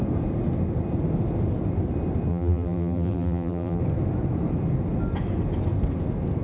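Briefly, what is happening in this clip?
Airbus A319 jet engines at take-off thrust heard from inside the cabin during the take-off roll: a steady, loud, deep rumble mixed with runway noise.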